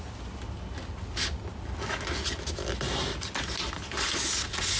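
A thin sheet of kami origami paper rustling and being creased under the fingers as an edge is folded to a crease. The rustling is faint at first and becomes louder and more frequent in the second half.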